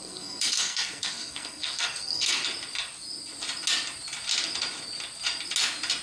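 Steel garage door track hanging bracket and perforated angle strap clinking and rattling as a 3/8-inch bolt is worked through them by hand: a string of irregular sharp metal clinks.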